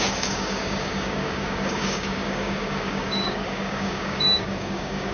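Portable induction cooktop running with a steady fan hum; it gives two short high beeps about a second apart as the pan is lifted off the glass top, the hob's no-pan signal. Brief rustles come near the start and about two seconds in.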